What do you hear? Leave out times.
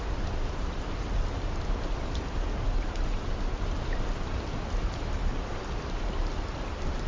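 Steady rain falling, a dense hiss with fine pattering drops.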